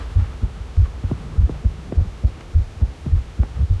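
A human heartbeat picked up by a phone microphone pressed against the chest: regular low thumps, a little under two beats a second. The fast beat is what she calls palpitations while ill with a virus.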